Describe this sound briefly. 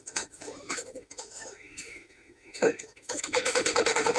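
Potter's wheel turning while wet clay is shaped by hand: scattered faint clicks.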